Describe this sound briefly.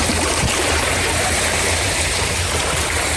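Small waves washing up and draining back on a coarse-sand beach.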